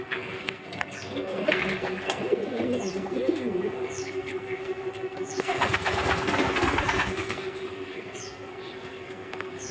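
Racing pigeons cooing in their loft, with a loud flurry of wing flapping between about five and a half and seven and a half seconds in. Short high chirps recur about once a second.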